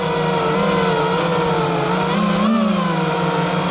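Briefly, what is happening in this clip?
FPV racing quadcopter's four Emax RB2205 2300KV brushless motors spinning 5-inch tri-blade props, a loud buzzing whine whose pitch wavers up and down constantly with throttle.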